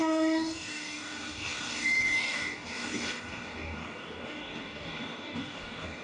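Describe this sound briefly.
Electric locomotive hauling a passenger train past.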